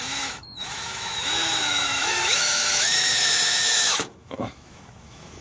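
Cordless drill driving a hinge screw into a wooden gate frame: a short burst, then a longer run of motor whine that steps up in pitch a few times and stops suddenly about three and a half seconds in, followed by a brief blip.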